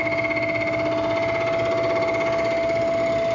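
Vertical milling machine decking the cast-iron deck of a 1927 Chevy engine block, the cutter running steadily with a high whine. With the head trammed at zero, the cutter drags on the back side of each pass.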